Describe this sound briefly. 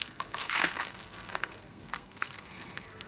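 Crinkling of a clear plastic bag wrapped around a handheld remote control as it is held and its buttons are pressed.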